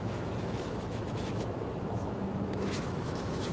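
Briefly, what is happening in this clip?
Shop towel rustling and rubbing as a small metal bolt is wiped clean by hand: a few short scratchy strokes over a steady background hiss.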